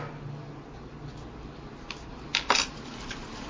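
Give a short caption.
Small metal repair tools, such as tweezers, clinking against each other and the workbench in two short clatters.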